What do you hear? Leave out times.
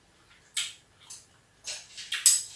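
A short slurp of soup noodles drawn in off chopsticks.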